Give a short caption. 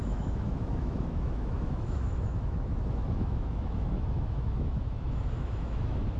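Steady rumble of wind and road noise on the microphone.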